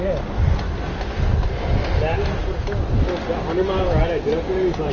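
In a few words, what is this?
wind noise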